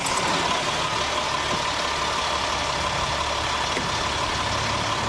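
Service truck engine running steadily with its VMAC VR140 underhood rotary-screw air compressor, a loud even run with a low hum, a high hiss and a steady tone above it.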